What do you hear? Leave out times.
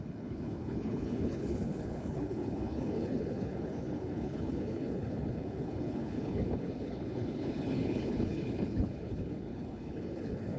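PKP Intercity ED160 (Stadler FLIRT) electric multiple unit rolling past along the platform: a loud, continuous rumble of wheels on rail.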